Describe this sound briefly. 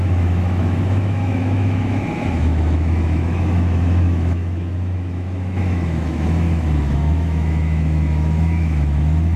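Caterpillar 740 articulated dump truck's diesel engine running hard while the body tips to dump its load.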